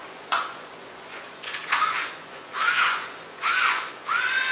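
Battery-powered Dremel rotary nail grinder switched on in two short bursts, each spinning up and winding down, then left running steadily from about four seconds in. It is held against a dog's paw so the dog feels the vibration, not yet grinding a nail. A couple of sharp clicks come before it.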